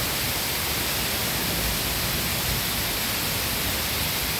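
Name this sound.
thunderstorm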